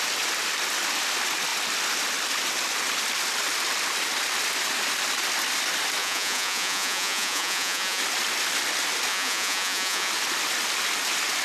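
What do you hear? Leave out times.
Small shallow stream running over its bed with a steady, even rush of water.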